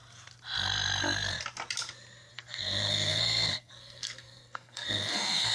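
Snoring sounds, one about every two seconds, four in all. A short, falling, squeal-like cry comes right at the start.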